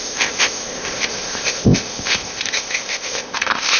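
Scattered light clicks and handling noise, with one dull thump about two seconds in, then a short hiss of an aerosol spray-paint can near the end.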